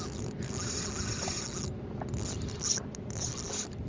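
Spinning reel being cranked to bring in a hooked fish, a rasping whir of gears and line in two long spells with a brief pause about two seconds in.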